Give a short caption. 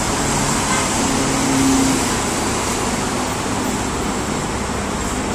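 Steady background noise indoors: a continuous low rumble and hiss.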